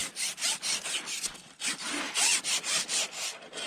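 Quick, scratchy rustling and scraping strokes, about four or five a second.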